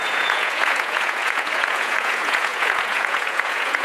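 Audience applauding, dense steady clapping from many hands, with a thin steady high tone that stops about half a second in.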